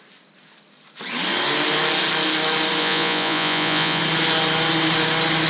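Electric pressure washer starting up about a second in, then running steadily: the motor and pump hum under the hiss of the water jet spraying a rifle stock.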